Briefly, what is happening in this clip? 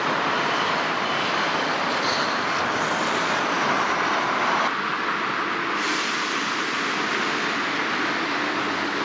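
Steady road traffic noise from a busy multi-lane avenue, with cars and buses passing. The character of the noise shifts abruptly several times.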